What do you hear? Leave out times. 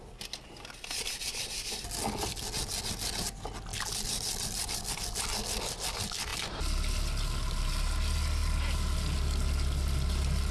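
Wire brush scrubbing a steel lead screw and gears in a tub of alkaline cleaning solution: runs of rapid back-and-forth scratchy strokes with splashes.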